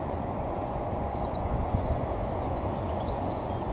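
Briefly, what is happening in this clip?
Steady jet engine noise from a Boeing 787-9 taxiing.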